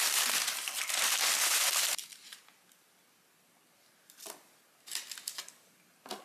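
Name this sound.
knife chopping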